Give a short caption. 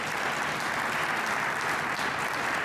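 An audience applauding steadily, welcoming guests who have just been introduced.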